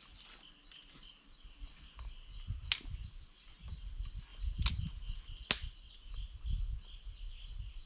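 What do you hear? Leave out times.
Insect chorus: one steady, high-pitched continuous drone.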